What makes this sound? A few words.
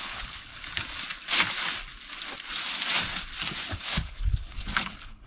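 rustling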